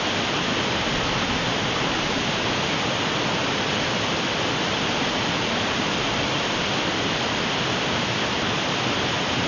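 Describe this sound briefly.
Waterfall pouring over a rock face and splashing down the rocky cascade below.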